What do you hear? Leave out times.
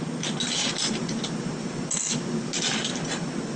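LEGO plastic bricks and plates clicking and clattering as they are pressed onto a build and picked from a loose pile, in irregular single clicks.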